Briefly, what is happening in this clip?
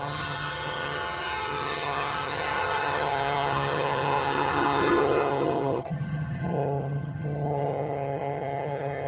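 Metra F40PH diesel locomotive air horns sounding over the rumble of the train: a series of separate horn blasts.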